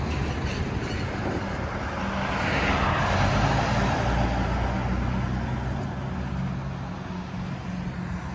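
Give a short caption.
Heavy diesel trucks passing on a street.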